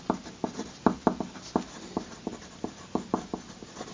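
Wooden pencil writing on paper: faint, short strokes, about four or five a second.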